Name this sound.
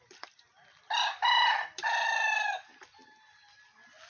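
rooster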